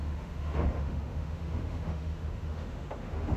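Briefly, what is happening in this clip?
Heavy diesel earthmoving machinery engine running steadily.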